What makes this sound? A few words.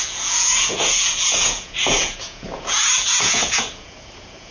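rubbing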